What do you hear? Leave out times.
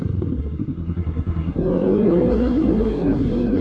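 Sport quad engine revving hard in repeated surges, its pitch climbing and falling as the rider powers up steep sand slopes.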